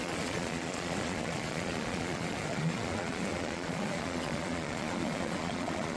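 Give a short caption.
Shallow creek water rippling and babbling over rocks in a steady wash.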